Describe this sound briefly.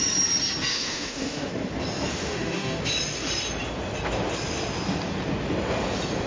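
Autorack freight cars rolling past with a steady rumble of wheels on rail. High-pitched wheel squeals come and go throughout.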